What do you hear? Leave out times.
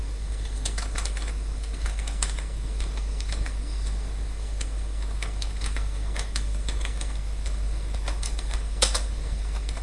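Typing on a computer keyboard: irregular keystroke clicks, some in quick runs, over a steady low hum.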